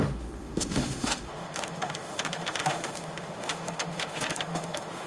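Plastic wheel and metal frame of a three-wheel pet stroller being fitted together by hand during assembly: a sharp click just after the start as the parts knock together, then a string of small irregular clicks and rattles as the frame is handled.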